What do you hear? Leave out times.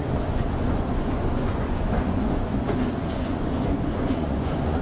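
Ride inside a 1948 St. Louis-built PCC streetcar running along its track: a steady low rumble of the car's motors and steel wheels on the rails, with scattered sharp clicks and clatter from the wheels over the track.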